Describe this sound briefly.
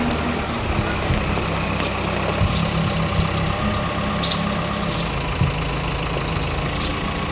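Diesel engine of a Dieci Samson telehandler running steadily at idle, with scattered sharp metallic clinks from lifting chains being handled.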